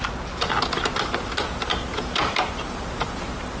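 Irregular light clicks and taps, about a dozen, the loudest a little past halfway, from small plastic and metal parts of a car radio's cassette mechanism being handled on a workbench.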